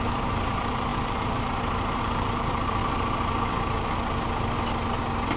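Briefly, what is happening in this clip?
Tractor engine running a log splitter.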